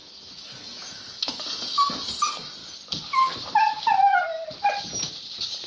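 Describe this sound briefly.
A dog whining and yipping excitedly over her rattle ball, many short cries sliding up and down in pitch.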